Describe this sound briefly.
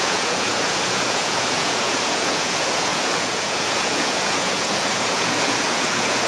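Swollen Cannon River floodwater rushing fast past and through the stone foundations of a ruined mill.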